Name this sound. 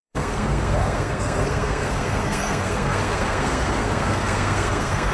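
ambient noise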